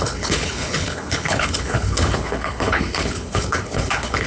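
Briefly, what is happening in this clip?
Fork stirring thin pancake batter in a plastic bowl, with irregular small clicks and taps as the fork knocks and scrapes against the bowl.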